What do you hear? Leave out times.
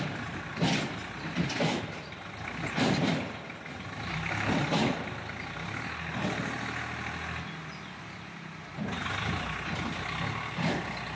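Tractor diesel engine running while the hydraulic tipping trailer's bed is lowered.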